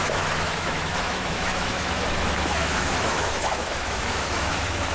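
Off-road vehicle engine running at a steady low hum under a rushing, splashing noise of water, with a few small ticks.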